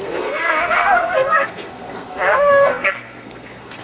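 A downed roping calf bawling twice: a long, wavering call and then a shorter one.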